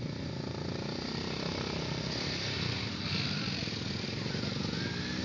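Motorcycle-and-sidecar outfit's engine running and growing louder as it approaches.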